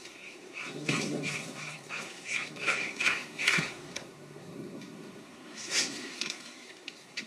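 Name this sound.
lathe gears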